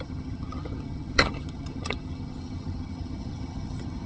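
Aston Martin DB11's engine idling steadily, heard from inside the cabin. Two sharp clicks come about one and a half seconds in and again half a second later.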